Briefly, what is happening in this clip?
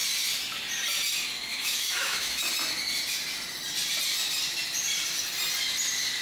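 Baby macaw chicks begging for food: constant high-pitched squealing and chattering calls.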